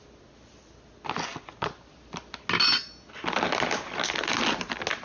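Crinkling of a plastic pet-food bag being handled and rolled shut, in several bursts, with the loudest crackle about three seconds in and a dense run of crinkling near the end.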